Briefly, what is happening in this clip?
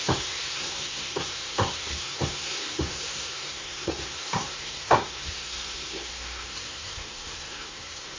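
Onions sizzling in a frying pan on a gas hob, while a wooden spatula scrapes and knocks against the pan as they are stirred. The knocks come in bursts.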